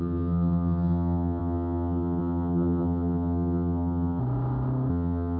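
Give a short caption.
Onboard sound of an F4 open-wheel race car's engine under load.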